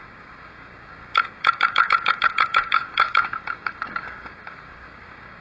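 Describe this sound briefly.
Paintball markers firing.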